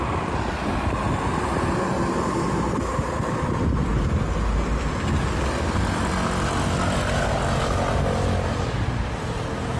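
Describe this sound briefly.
An aircraft passing overhead.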